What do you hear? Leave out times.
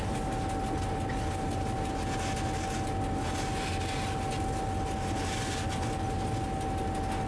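Diesel locomotive running steadily under way, heard from inside its cab: a low engine drone with a steady high whine throughout, and a few brief knocks of the wheels over the track.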